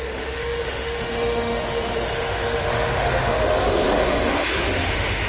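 Heavy iron ore train rolling past: loaded ore wagons rumble on the rails, and a diesel locomotive's engine drone grows louder and peaks about three and a half seconds in as it goes by.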